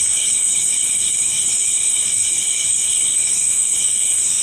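A night chorus of crickets and other insects: a steady, high-pitched shrilling at several pitches at once.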